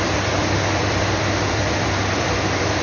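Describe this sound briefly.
Steady in-flight cockpit noise of an ATR 72-500 turboprop: a constant low hum under a broad, even rush of air.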